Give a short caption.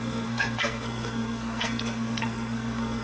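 Tabby domestic cat chattering at a robin seen through a window.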